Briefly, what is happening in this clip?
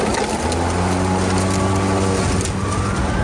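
Atlas 80-volt battery-powered lawn mower's electric motor starting up.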